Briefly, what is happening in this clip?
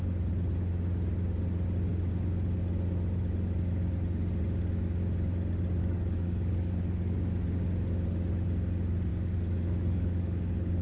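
Robinson R22 helicopter in cruise flight: the steady drone of its piston engine and rotors, loud and unchanging throughout.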